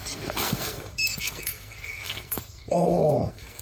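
A single low animal call, like a dog's bark, lasting about half a second and falling slightly in pitch, about three seconds in. Faint high chirps come before it, in the first second or so.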